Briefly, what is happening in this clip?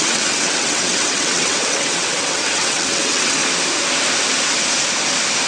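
Airbus A400M Atlas's four Europrop TP400-D6 turboprop engines running on the ground, a loud, steady drone of turbines and eight-bladed propellers.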